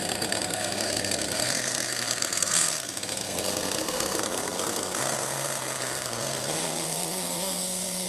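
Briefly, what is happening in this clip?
Novarossi 28-7 .28-size nitro engine in an Ofna Titan RC car running at high revs, its note stepping up and down as the throttle is worked.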